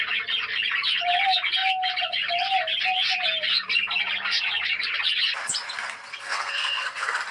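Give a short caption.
Diamond dove cooing.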